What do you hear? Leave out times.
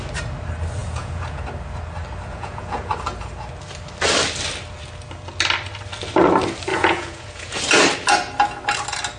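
Hand tools and metal parts clinking and clicking, scattered knocks and scrapes.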